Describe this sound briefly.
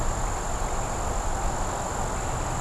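Outdoor ambience: a steady high-pitched drone over a low rumble.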